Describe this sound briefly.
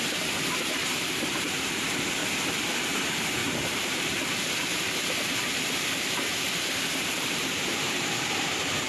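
Machinery of a pulses processing plant running: a loud, steady mechanical din with a strong hiss, unchanging throughout.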